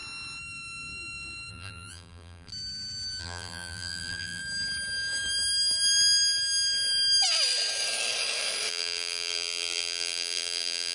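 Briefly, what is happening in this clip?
Inflated rubber balloons squealing as air is let out through necks stretched between the fingers.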